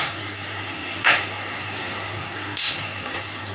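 Steel spoon stirring thick rice pudding in a metal pot, clinking and scraping against the pot's side four times, about a second apart, over a faint steady low hum.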